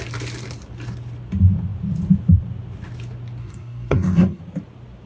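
A metal spoon scraping and knocking against a stainless steel mixing bowl as chocolate-coated cereal is scooped into a plastic bag of powdered sugar, with the bag crinkling. A faint low hum runs underneath.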